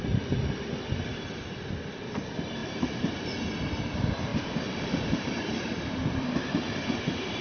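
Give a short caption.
RegioJet passenger coaches rolling past close by, their wheels knocking irregularly over the track under a steady rumble.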